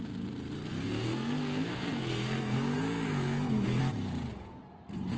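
Chevy Tahoe mud truck's engine revving hard, its pitch rising and falling as the truck launches and stands up in a wheelie. The engine drops off about four seconds in, then revs up again briefly near the end.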